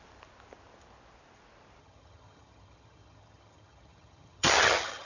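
One shot from a Henry Big Boy Steel lever-action rifle firing .44 Magnum from a 20-inch barrel, coming near the end. The sharp report fades out over about a second.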